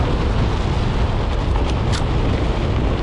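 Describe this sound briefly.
Wind rumbling on the microphone as a Onewheel GT-S rolls along a dirt path, with a faint steady whine from the board's hub motor for stretches and a few light ticks.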